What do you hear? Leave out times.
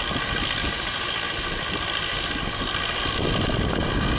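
Massey Ferguson 4299 tractor and John Deere 592 round baler running steadily in the distance.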